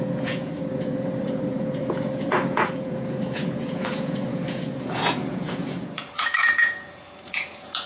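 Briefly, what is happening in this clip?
Ceramic plates and utensils clinking lightly as food is plated.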